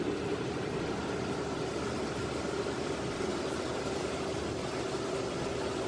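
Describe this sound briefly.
Lorry's diesel engine and road noise heard from inside the cab while driving at speed: a loud, steady drone.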